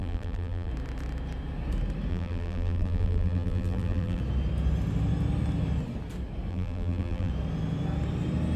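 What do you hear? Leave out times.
Ride inside a bus with a Mitsubishi SiC-VVVF electric traction inverter: a steady low rumble of drive and road, over which the inverter's high whine glides up in pitch as the bus speeds up and down as it slows, several times.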